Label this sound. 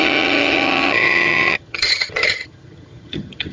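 coffee machine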